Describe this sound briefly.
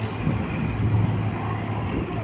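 Road traffic and diesel vehicle engines running.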